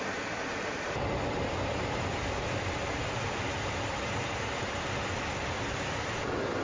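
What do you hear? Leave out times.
Steady cabin noise inside a B-52 bomber, the rush of its eight jet engines and airflow.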